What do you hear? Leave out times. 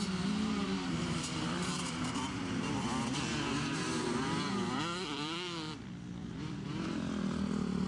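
Motocross bikes racing past one after another, their engines revving up and down with the throttle.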